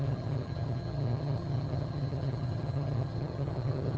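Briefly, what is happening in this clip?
Portable spot-cooler air conditioner running: a steady low hum with a thin, high, steady whine over it.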